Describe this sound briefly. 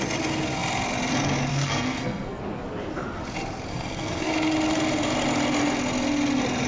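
Wood lathe spinning a bird mouth vase blank while a turning tool cuts into it: a steady motor hum with repeated surges of cutting noise as the tool bites and shavings come off.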